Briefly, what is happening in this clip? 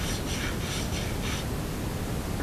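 Wire brush scrubbing the weld beads on a steel trailer hitch.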